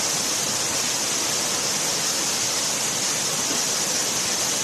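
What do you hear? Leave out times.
Waterfall: a steady rush of water falling over rock.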